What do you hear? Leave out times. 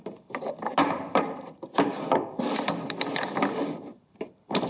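Wooden toy blocks clattering and knocking as they are taken out of a drawer and set down on a tabletop.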